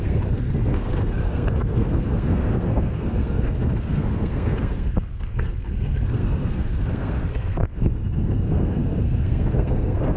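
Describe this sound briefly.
Commencal Supreme DH29 downhill mountain bike descending a loose gravel trail.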